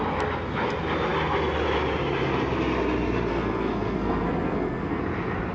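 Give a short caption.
P-38 Lightning's twin Allison V-1710 V-12 engines in low fly-bys.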